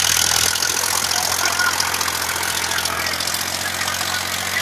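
Powertrac Euro tractor's diesel engine running steadily under load while pulling a rotary tiller through dry soil, with a hiss over the engine note that is loudest in the first second.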